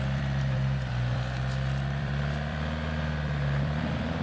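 Opel Frontera Sport's 2.2 DTi diesel engine running at steady revs as the SUV crawls through swampy ground, its note shifting about four seconds in.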